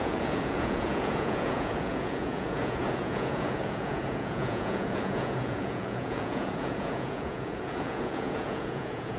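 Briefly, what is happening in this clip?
New York City IRT subway train pulling out of the station past the platform: a loud, steady rumble of wheels on rail that slowly grows quieter.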